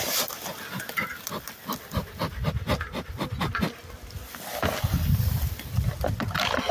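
Bee smoker's bellows being worked, puffing smoke in short puffs, with clicking and rustling from handling over dry grass. The louder puffs come about four and a half and six and a half seconds in.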